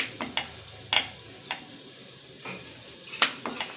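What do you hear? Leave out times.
Sharp wooden taps and knocks from rolling out roti with a rolling pin on a wooden board, with the dough handled between rolls.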